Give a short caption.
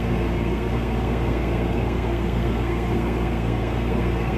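Steady indoor machine hum with several steady low tones and a light hiss, unchanging throughout.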